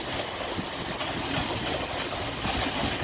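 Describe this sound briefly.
Wind buffeting the microphone: a steady, uneven rumbling noise with no clear rhythm.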